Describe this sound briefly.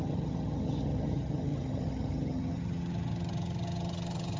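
Walk-behind gas lawn mower engine running steadily while mowing.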